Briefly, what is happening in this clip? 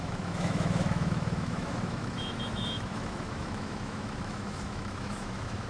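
Vehicles travelling along a paved road.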